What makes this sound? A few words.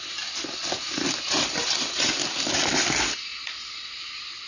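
forest ambience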